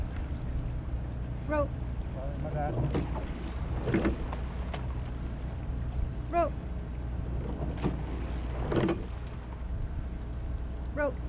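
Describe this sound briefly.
Sculling boat being rowed at a steady rate.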